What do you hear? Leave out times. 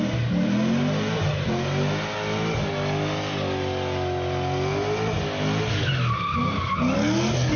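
A 2010 Camaro SS's 6.2 L LS3 V8, breathing through long-tube headers and an MBRP exhaust, revving hard during donuts while its rear tyres squeal and skid.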